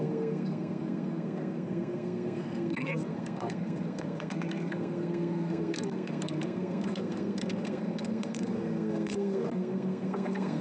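Metal clicks and clinks of a spanner working rusted bolts on a tiller engine's mounting frame, with a few sharper knocks, the loudest near the end, over a steady low drone.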